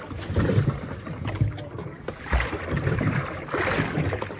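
Small waves lapping and slapping against the hull of a drifting fishing boat, in irregular low splashes.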